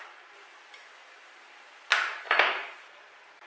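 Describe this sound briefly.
Mallet striking a multi-prong leather pricking iron to punch stitching holes, a series of sharp knocks in short clusters with pauses between. The first cluster is the loudest.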